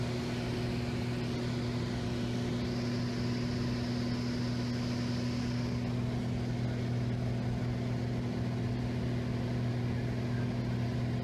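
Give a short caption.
Light aircraft's engine and propeller drone heard from inside the cabin in level cruise: a steady low hum with a deep fixed tone, unchanging in pitch or loudness.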